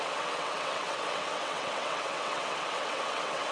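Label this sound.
truck engine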